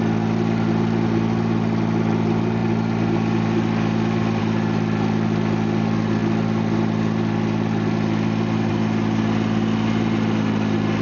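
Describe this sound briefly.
Compact farm tractor's diesel engine running steadily as the tractor is driven.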